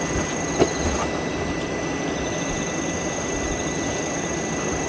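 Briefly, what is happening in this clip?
Insects chirring steadily in a high pitch, with a softer pulsing trill that comes and goes, and a few faint knocks.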